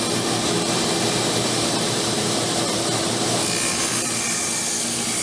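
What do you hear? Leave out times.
Table saw running and ripping a long oak board lengthwise for drawer fronts.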